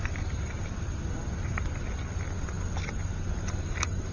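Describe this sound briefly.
Hands handling a freshly caught snakehead and fishing gear in a small boat: scattered clicks, taps and short rustles, over a steady low rumble and a faint steady high-pitched hiss.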